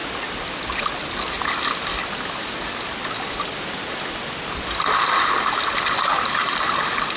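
Water lapping and splashing right at the camera at the water's surface, faint at first and louder from about four and a half seconds in.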